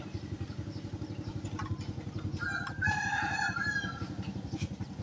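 A rooster crowing once, faintly, for about a second near the middle, over a faint, low, steady throb.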